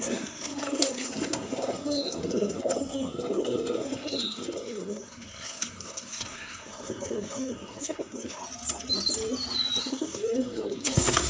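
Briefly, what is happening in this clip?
Several domestic pigeons cooing over one another without pause, with a few short high chirps among them.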